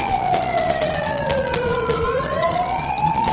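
Police car sirens wailing: two slow rising-and-falling tones out of step with each other, one sweeping down for about two seconds while the other climbs, over a low rumble.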